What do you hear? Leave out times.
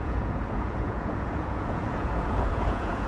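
Steady road and engine noise of a car driving through city streets.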